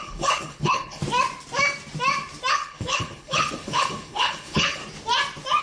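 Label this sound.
child voice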